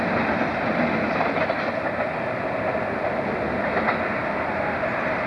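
Diesel locomotive running past with a train, a steady, even noise without clear wheel beats.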